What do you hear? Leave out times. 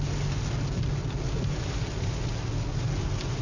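Rain falling on a car as it drives, heard from inside the cabin: a steady low road-and-engine drone with scattered raindrop ticks over it.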